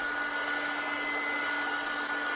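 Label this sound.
heat gun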